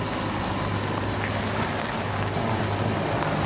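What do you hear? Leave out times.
Cicadas buzzing with a steady fast pulse over a low engine rumble that swells.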